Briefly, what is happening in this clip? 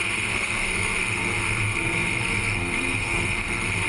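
BMW's engine pulling hard around a racetrack, its pitch rising and falling through the gears, under a steady, loud rush of wind on an exterior-mounted camera.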